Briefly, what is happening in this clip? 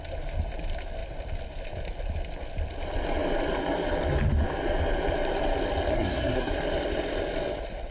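Underwater sound picked up by a submerged camera: a steady mechanical hum carried through the water, with two louder swells and a few low, muffled thumps.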